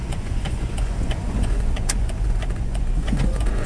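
Car driving slowly, heard from inside the cab: a steady low engine and road rumble, with scattered small rattles and one sharp click about two seconds in.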